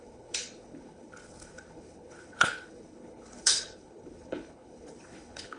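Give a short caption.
Crunchy bites and chewing of fried chicken wings close to the microphone: a handful of sharp crunches.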